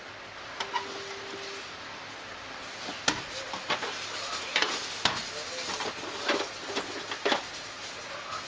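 Small hard objects clicking and knocking as someone rummages through a rack of thread-spool drawers, a scattered run of sharp clicks that starts about three seconds in.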